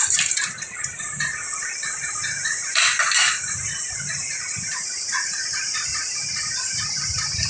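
Chopped green chillies and whole spices sizzling in hot oil in a clay handi, a steady crackle. Two sharp knocks come about three seconds in.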